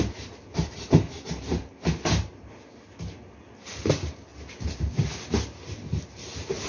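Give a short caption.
Plastic water bottles and their clear plastic wrapping being handled and pressed, giving a dense, irregular run of rubbing, scraping and light knocks.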